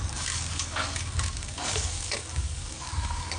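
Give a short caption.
Minced pork sizzling as it is stir-fried with garlic and chillies in a steel wok, the metal spatula scraping and clinking against the wok at an irregular rate.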